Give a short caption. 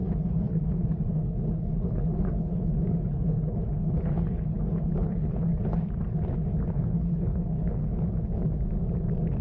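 Steady low rumble of road and wind noise picked up by a camera riding on a bicycle, with scattered faint ticks.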